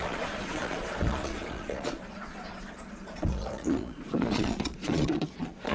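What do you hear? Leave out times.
Handling noise from a drill-driven drum drain auger being set up in a bucket under a kitchen sink.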